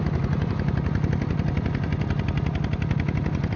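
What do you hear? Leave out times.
Single-cylinder diesel engine of a ZT 155 two-wheel walking tractor running under load, a fast, steady chugging from its exhaust.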